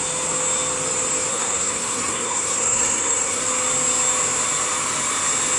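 UV Care portable handheld mattress vacuum cleaner (v2.0) running steadily as it is pushed across a mattress. It makes a constant hum with a high whine over a hiss.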